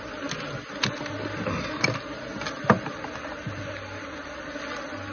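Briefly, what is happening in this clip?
A honeybee colony buzzing steadily, with a few sharp knocks and clicks.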